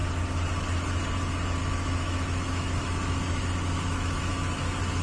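Engine of the vehicle the footage is shot from, running steadily with a deep, even hum, heard from inside the cab along with road noise.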